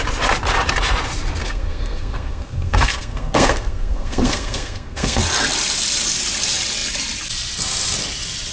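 Kitchen work: several knocks and clinks of cookware, the sharpest about three seconds in, then a steady hiss that starts suddenly about four and a half seconds in.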